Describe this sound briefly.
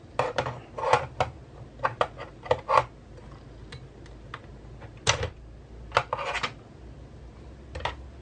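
Metal and plastic parts clicking, knocking and scraping as they are fitted by hand back into a Mac mini's aluminium case, in scattered small clicks.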